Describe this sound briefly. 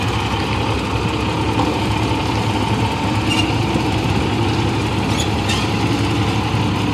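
Crawler bulldozer's diesel engine running at a steady idle, with a few faint clicks and knocks.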